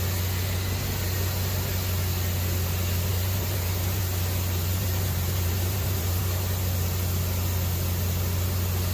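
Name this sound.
truck engine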